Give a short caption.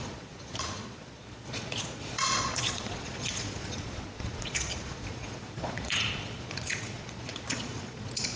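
Chewing a mouthful of buttered gobi (cauliflower) paratha, with sharp mouth clicks at irregular intervals.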